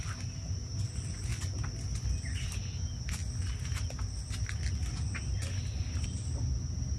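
Outdoor ambience dominated by a steady, high-pitched insect trill, with a low rumble underneath and a few faint chirps.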